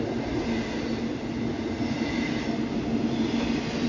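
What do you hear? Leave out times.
Double-stack intermodal freight train's well cars rolling past at close range: a loud, steady rumble of steel wheels on rail, with scattered clicks as the wheels cross rail joints.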